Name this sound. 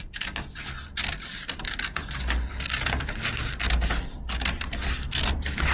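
scissors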